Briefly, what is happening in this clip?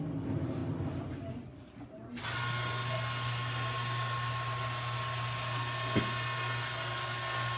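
Electric chain hoist motor running with a steady hum and whine as it lifts a crucible out of a furnace.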